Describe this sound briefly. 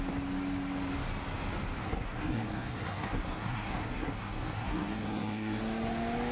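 Porsche 911 Turbo's turbocharged flat-six engine heard from inside the cabin while driving, under heavy road and wind noise.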